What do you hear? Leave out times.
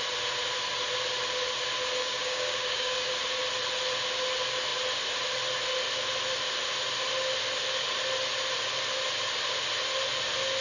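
Motorised rotating systems of a fluorescent-lamp light installation running with a steady whirring hum and hiss. The tone creeps slightly higher as the rotation builds speed.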